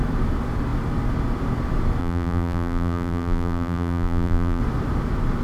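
Steady low hum and hiss of background noise picked up by the recording microphone, with no speech.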